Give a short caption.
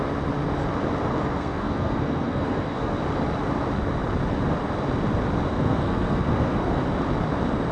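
Steady wind rush over a tiny onboard keychain camera's microphone as a Dynam Cessna 182 RC foam plane flies, with the even drone of its brushless electric motor and propeller underneath.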